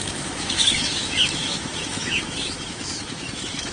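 TAFE 5900 tractor's diesel engine running steadily as it pulls a rotary tiller through a flooded field, with birds chirping several times over the engine.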